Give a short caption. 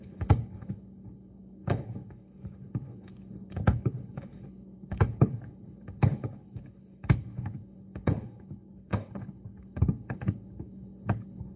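Can-opener blade of a cheap multi-tool punching small bites one after another around the lid of a food can.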